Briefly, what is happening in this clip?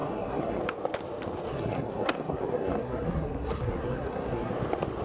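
Skateboard wheels rolling on smooth concrete, a steady rumble, broken by sharp clacks of the board striking the ground.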